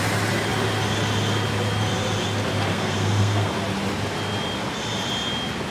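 A vehicle engine running with a steady low hum that fades a little partway through, over a broad rushing noise. A short high-pitched beep repeats about once a second.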